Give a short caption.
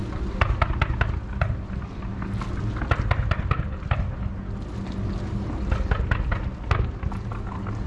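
Aerial fireworks bursting: a quick run of many bangs.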